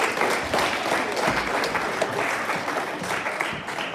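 Audience applauding: many hands clapping in a dense patter that begins to thin and die away near the end.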